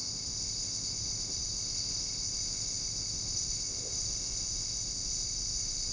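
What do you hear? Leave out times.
Steady high-pitched chorus of night insects in tropical rainforest, such as crickets.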